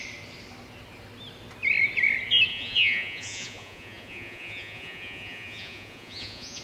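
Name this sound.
budgerigar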